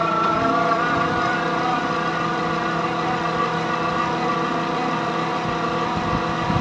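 Electric horizontal rock drill running steadily as its spiral auger bores into a rock and earth face: a motor whine that wavers slightly in pitch over a dense mechanical rumble.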